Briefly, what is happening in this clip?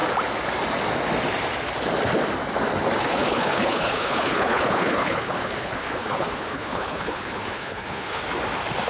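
Small sea waves washing up on a sandy beach, in a steady hiss with irregular surges.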